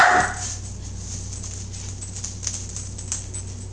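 A dog barks once, short and loud, just as the sound begins; after that only faint scattered clicks are heard.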